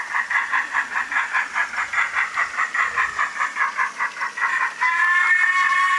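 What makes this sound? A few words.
model steam locomotive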